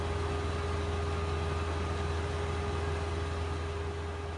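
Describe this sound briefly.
Massey Ferguson 385's four-cylinder diesel engine running at steady working speed under load, powering a tractor-drawn potato digger, with a constant whine over the engine note.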